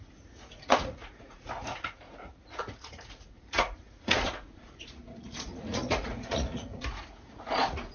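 Irregular knocks and clatter of things being handled, with a sharp knock about a second in, two near the middle and one near the end.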